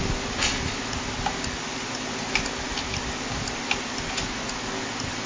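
Light clicks and ticks of fingers handling the strings and metal saddles of a Floyd Rose floating bridge, over a steady low hum.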